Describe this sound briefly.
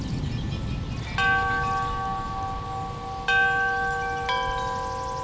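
Metal wind chimes ringing, struck irregularly in small clusters, with several pitches sustaining and overlapping, over a low rumble of wind.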